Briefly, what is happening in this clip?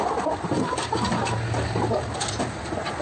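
A flock of domestic chickens clucking and calling, faintly, with scattered short calls.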